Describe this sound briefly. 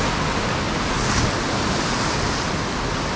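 Ocean swell surging and breaking against the rocks below, a steady rush of surf, with a few faint knocks.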